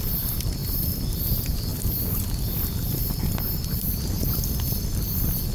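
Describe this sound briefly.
Wood campfire crackling, with scattered sharp pops over a steady low rumble.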